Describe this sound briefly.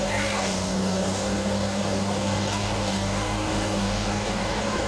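Heavy equipment's diesel engine running at a steady speed.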